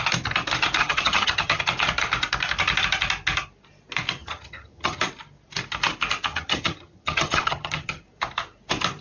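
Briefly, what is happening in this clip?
SIGNO KB-738 Infesta mechanical gaming keyboard being typed on fast.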